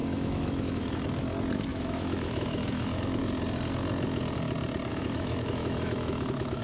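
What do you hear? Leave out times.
Dirt bike engine running while riding off-road trails, its pitch rising and falling as the throttle is worked.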